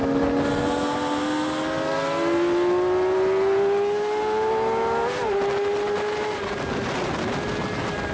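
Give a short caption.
Sport motorcycle engine at track speed.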